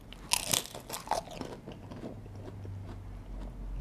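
A mouthful of crispy Thai rice cracker (khao kriap) topped with green curry being bitten and chewed. There are a few loud crunches about half a second to one and a half seconds in, then softer crunching chews that fade out.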